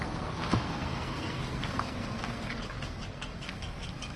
Soundscapes > Urban
car sound 1
Car with studded tires recorded on phone
Cars, Passing, tires, Stutted